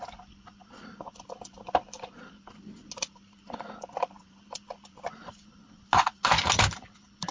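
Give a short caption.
Hands working small electrical parts while wiring a three-pin mains plug: scattered clicks and small metal parts clinking, with the braided fabric flex rustling, in irregular bursts over a faint steady hum.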